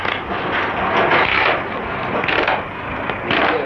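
Playing cards and hands knocking and sliding on a plastic-covered table: a rustling clatter with a few sharp taps near the start and late on.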